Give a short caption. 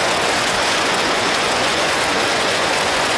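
Steady rush of wind over a motorcycle-mounted camera's microphone at freeway speed. It is an even hiss with no clear engine note or sudden sounds.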